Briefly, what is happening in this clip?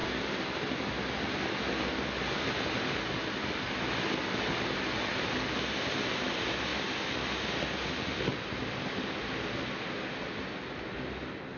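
Large Cock-brand Rang Baraat fountain firework (anar) burning: a loud, steady rushing hiss of spraying sparks.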